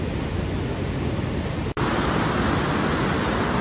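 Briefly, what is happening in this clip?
Steady rushing of running water.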